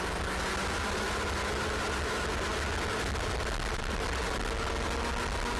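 A Junior X30 kart's IAME X30 125cc two-stroke engine running hard at racing speed, picked up by a camera mounted on the kart. The sound is loud and steady, buried under a heavy rush of noise.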